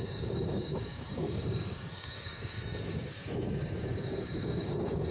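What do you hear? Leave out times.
Align T-Rex 450 electric RC helicopter in flight, its motor and rotor giving a steady high-pitched whine. Strong gusty wind rumbles on the microphone underneath.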